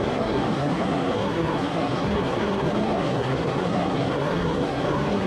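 Full-scale wind tunnel running with air blowing over a rear wing: a steady, unbroken rush of air with a faint high whine over it.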